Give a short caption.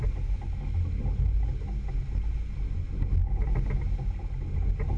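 Single outboard motor running steadily as the boat moves through the water, a low rumble mixed with the wash of the churning wake.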